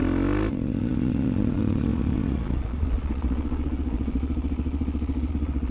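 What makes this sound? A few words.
motorcycle engine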